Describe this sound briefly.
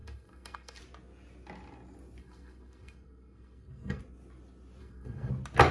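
Light clicks and taps of hands laying grilled courgette slices into a stainless steel ring mould in a metal pan.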